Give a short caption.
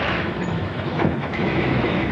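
Old truck's engine running loudly as the truck drives up close.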